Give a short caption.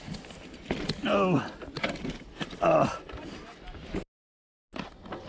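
A winded mountain-bike rider's voiced breaths and groans, several short sounds falling in pitch, over the rattle of the bike on a rough dirt trail and wind on the microphone. The rider is near exhaustion on the climb.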